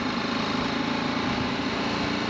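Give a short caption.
BMW G310GS motorcycle's 313 cc single-cylinder engine running steadily while ridden.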